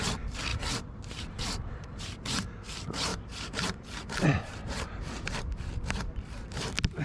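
Silky pruning handsaw cutting through white pine in steady, rhythmic strokes, about three a second.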